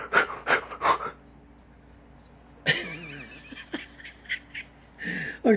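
A man's breathy laughter, a quick run of about five pulses a second, dies away about one and a half seconds in. A fainter wavering, higher-pitched voice-like sound follows about three seconds in.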